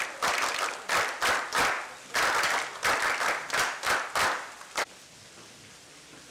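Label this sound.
applause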